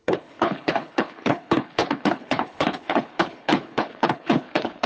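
Quick footsteps, about four a second, starting a moment in and keeping an even pace.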